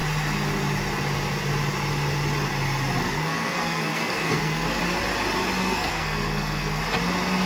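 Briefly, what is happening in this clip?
Escorts Digmax backhoe loader's diesel engine running steadily while the backhoe arm is worked.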